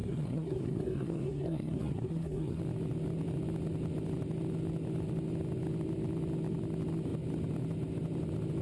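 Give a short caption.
Boeing 747-400's General Electric CF6-80C2 turbofan engines running in flight, heard inside the cabin at a window over the left wing: a loud, even drone with a steady low hum.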